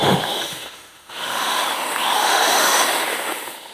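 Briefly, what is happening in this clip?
Battery-powered DeWalt 16-inch chainsaw running and cutting into tree stumps at ground level. Its motor whine dips in pitch as the chain bites and recovers between cuts.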